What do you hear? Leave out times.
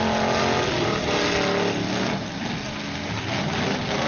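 Demolition derby cars' engines revving up and down, several at once, over a loud steady din of running engines.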